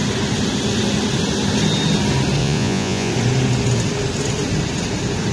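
A motor vehicle engine running steadily, a low hum that shifts slightly in pitch about halfway, under a constant wash of outdoor noise.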